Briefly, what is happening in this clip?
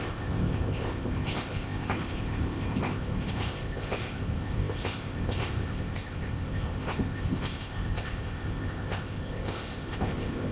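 Passenger train running on the rails with its wheels clacking over joints.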